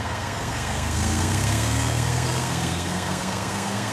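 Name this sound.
diesel engine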